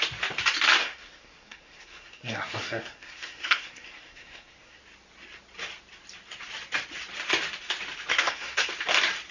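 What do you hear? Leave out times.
Cardboard advent calendar doors being pried and torn open and chocolates pushed out of the plastic tray: an irregular run of crackling, rustling and small clicks.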